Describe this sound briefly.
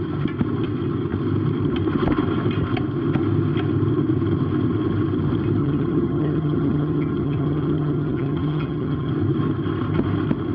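Motorcycle riding along a snow-covered road.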